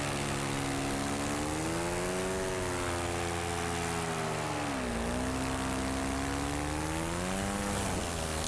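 Polini Thor 202 single-cylinder two-stroke paramotor engine running in flight, its pitch rising and falling with throttle changes, with a sharp dip about halfway through. Near the end a sharp crack, after which the engine note falls away: the throttle striking the propeller.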